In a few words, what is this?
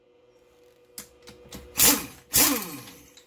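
cordless drill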